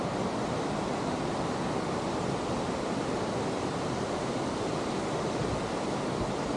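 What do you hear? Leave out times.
Steady rushing of a whitewater mountain river close by, an even roar with no change.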